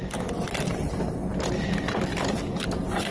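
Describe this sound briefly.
Packs of Reese's peanut butter cups being pushed by hand into a snack vending machine's spiral coil, with irregular small clicks and wrapper crinkles.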